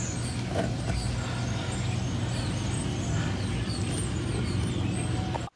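Steady outdoor background noise with a low hum and faint high chirps, cutting off suddenly near the end.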